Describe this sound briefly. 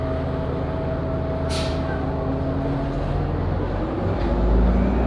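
MTA Orion VII hybrid-electric transit bus idling with a steady drive whine.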